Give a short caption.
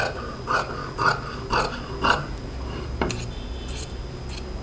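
Long-bladed tailor's scissors cutting through cloth: a quick click.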